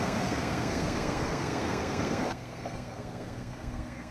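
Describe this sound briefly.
Surf breaking and washing up a sandy beach, a dense steady wash with wind buffeting the phone microphone.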